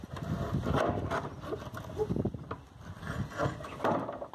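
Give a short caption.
A locked shed door with an iron grille being pushed and rattled: rubbing and scraping.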